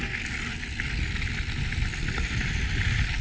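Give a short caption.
Mountain bike rolling along a dirt trail: a steady, uneven rush of tyre and wind noise.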